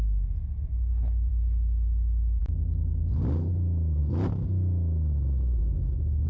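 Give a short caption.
A 2008 Jeep Commander's 5.7 L Hemi V8 running with a steady low rumble and revved in short blips.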